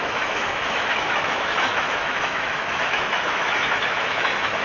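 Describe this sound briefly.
Freight train cars rolling past: steady rumble of steel wheels on rail with clacking over the rail joints.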